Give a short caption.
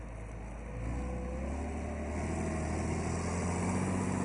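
Large Rába tractor's John Deere diesel engine running steadily under load while pulling a tillage cultivator through the soil.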